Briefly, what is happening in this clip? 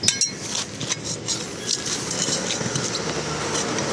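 Steel tyre lever clinking and scraping against a Mahindra Bolero Camper's steel wheel rim as the tyre bead is pried off by hand. Repeated sharp metal clicks run throughout.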